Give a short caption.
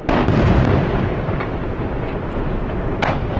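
Aerial fireworks shells bursting.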